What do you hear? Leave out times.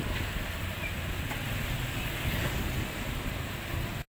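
Street traffic noise.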